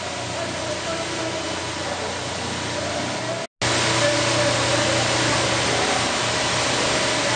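Wastewater treatment plant machinery running, a loud steady hiss with a constant hum under it. It cuts out for an instant almost three and a half seconds in and comes back slightly louder.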